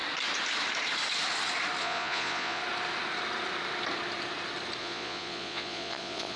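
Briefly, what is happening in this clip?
Level-crossing barrier drive running as the striped boom moves, a steady mechanical hum.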